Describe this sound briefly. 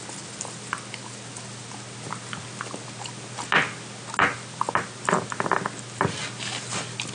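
Golden retriever puppy chewing a Greenies dental chew.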